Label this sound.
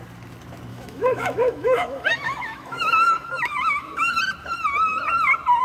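dog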